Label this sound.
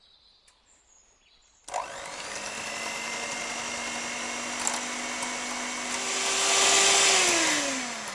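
hand mixer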